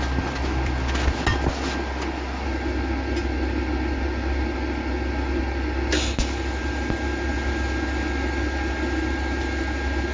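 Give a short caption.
TIG welding tack.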